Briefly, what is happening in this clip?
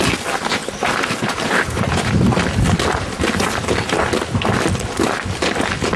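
Footsteps of people walking down a rough mountain path, an uneven run of short crunching steps and knocks.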